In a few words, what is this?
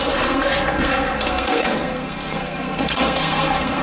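scissors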